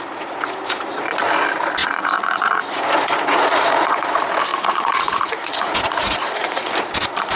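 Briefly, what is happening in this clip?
Small workbench handling noises as acrylic and felt pieces are hot-glued and pressed into place: quiet rustling with scattered small clicks and taps.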